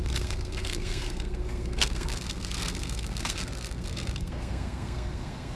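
Plastic candy bags crinkling and crackling in rapid small clicks as a hand takes them off a store rack, over a steady low rumble. The crackling dies away about four and a half seconds in.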